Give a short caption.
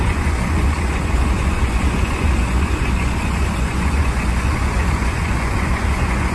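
MCI D4500CL coach bus's diesel engine running close by as a steady low rumble.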